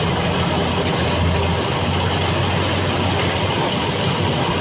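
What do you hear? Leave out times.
Steady low machinery hum with a broad noisy rush, like an engine running at idle.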